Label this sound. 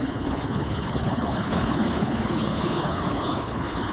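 vehicle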